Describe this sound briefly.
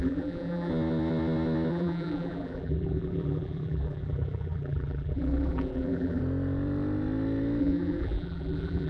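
Dirt bike engine running while riding, its pitch climbing and dropping several times as the throttle is rolled on and off through the gears.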